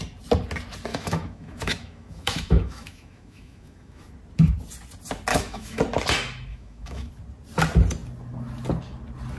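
Tarot cards being drawn and laid one by one onto a spread on a table: irregular short, papery slaps and slides.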